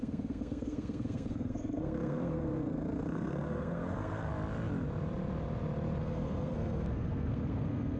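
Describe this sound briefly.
Stock Honda CRF450X single-cylinder four-stroke dirt bike engine running under way on a bush trail, its revs rising and falling over and over as the throttle is worked.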